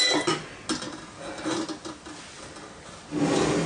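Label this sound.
spoon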